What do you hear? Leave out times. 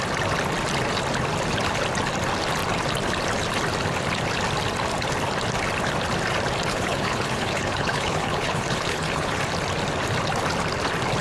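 Aquarium water trickling and splashing steadily, the constant running-water noise of the tank's circulation.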